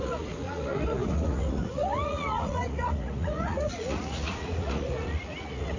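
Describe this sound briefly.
Riders on a fairground roller coaster shrieking and laughing, voices swooping up and down in pitch.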